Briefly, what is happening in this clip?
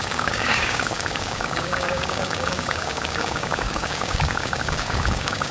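Fish curry simmering in a steel pan: steady bubbling and fine popping from the liquid.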